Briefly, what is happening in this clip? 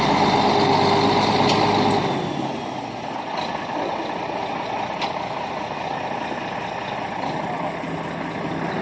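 Diesel truck engine running under load while towing a boat on a hydraulic trailer.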